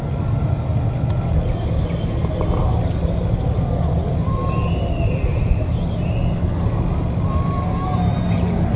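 Outdoor bird and insect ambience: a steady high-pitched insect drone, with a small bird repeating a short high call about once a second and a few brief whistled notes from other birds.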